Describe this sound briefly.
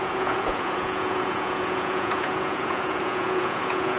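JCB 3DX backhoe loader's diesel engine running steadily under load with a constant hum-like tone as the backhoe arm works a full bucket up out of the trench. Several sharp metallic clicks and knocks come from the arm and bucket linkage.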